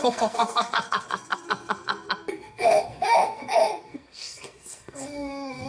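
Laughter in quick, even pulses, about seven or eight a second, for the first couple of seconds. Then a baby laughs in a few louder bursts and, near the end, makes long held cooing sounds.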